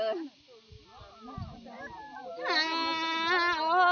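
Folk duet singing: a long held sung note ends about half a second in, then after a quiet pause a new drawn-out sung phrase with a slightly wavering pitch starts near three seconds in.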